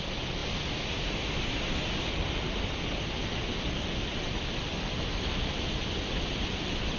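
Dunhinda Falls: a loud, steady rush of falling water with a strong hiss.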